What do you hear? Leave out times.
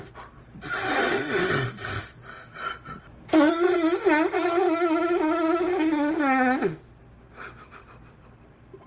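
A man crying: sobbing breaths.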